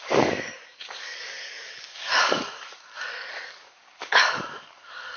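A person breathing heavily while walking, with three loud, breathy exhalations about two seconds apart.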